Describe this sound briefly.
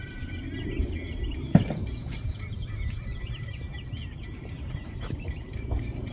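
Outdoor ambience of small birds chirping over a low rumble of wind on the microphone.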